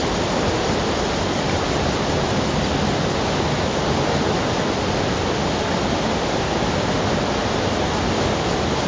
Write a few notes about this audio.
Stream of sound, Cicadas sound, Hot weather, Zoom H2n MS+XY